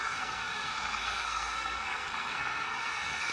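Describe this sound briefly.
Steam locomotive working away under steam, heard as a steady rushing noise with no distinct exhaust beats.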